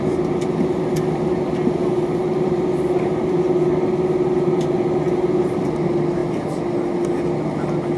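Airbus A321 cabin noise while taxiing: the jet engines' steady hum with a constant mid-pitched tone running through it, and a few faint clicks.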